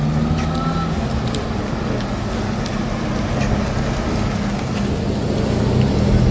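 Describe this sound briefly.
A car or motorcycle engine idling steadily with a low hum, with a few light clicks.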